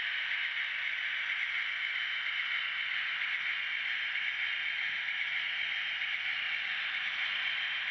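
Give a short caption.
OO-gauge model train running steadily, a continuous whirring rattle of its motor, gears and wheels on the track, heard from on board the moving train.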